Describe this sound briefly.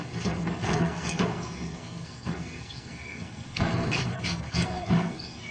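Irregular clicks and knocks of metal parts being handled as the pump plunger assembly of a Coleman 426D camp stove is worked back into its pump tube by hand.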